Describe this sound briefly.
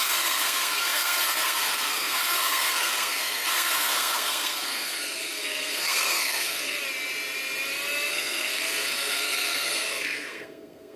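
Power drill boring a hole through a chainsaw's handle down onto a handle bolt. It runs in short trigger pulses.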